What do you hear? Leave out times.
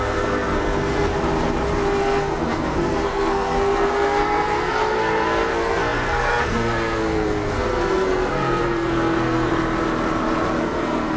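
Touring race car's engine heard from inside the car at racing speed, its pitch rising under acceleration and falling on braking through the corners.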